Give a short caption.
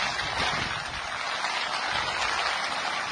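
Floodwater of a swollen river rushing in a steady, noisy rush, with wind buffeting the microphone in irregular gusts.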